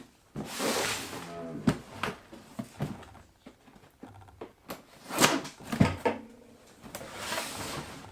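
A large cardboard box being opened: a knife slitting the packing tape, cardboard scraping and rustling, and several sharp knocks as the box is tipped and set down on a wooden table.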